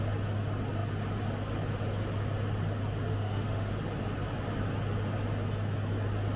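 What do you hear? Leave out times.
Fokker 50 turboprop's engines and propellers droning steadily in cruise, heard from inside the cockpit, with a strong, constant low hum under an even rushing noise.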